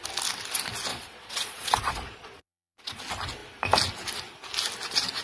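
Stone pestle crushing and grinding raw red chillies, shallots and garlic with salt in a stone mortar: irregular crunching, squashing and scraping strokes, broken by a short silence about halfway through.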